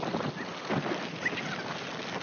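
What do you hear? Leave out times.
Steady rain with breaking surf: a dense hiss dotted with many small taps.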